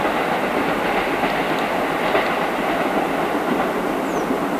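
A train running past on the track: a steady rolling rumble of wheels on rail.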